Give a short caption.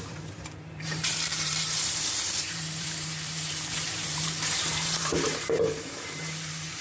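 Steel scrubber scrubbing the inside of a metal pot with dishwasher liquid.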